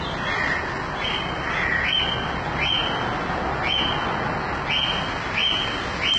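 A bird calling repeatedly: short, high chirps about once a second over steady outdoor hiss.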